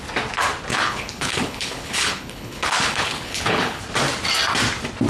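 Handling noise from a DeWalt DWX726 steel rolling miter saw stand being tipped over on its wheels, with boot steps on cardboard: a string of short scrapes and knocks, and a sharper knock about five seconds in.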